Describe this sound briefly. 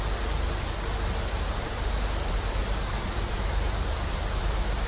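Steady hiss of TV static, brightest in the treble, with a low rumble underneath.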